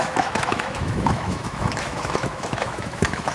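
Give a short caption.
Hoofbeats of horses galloping on grass, an irregular run of thuds as they take off and land over a wooden rail fence.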